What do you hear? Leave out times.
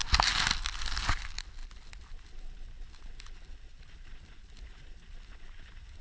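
Snowboard sliding and carving over snow.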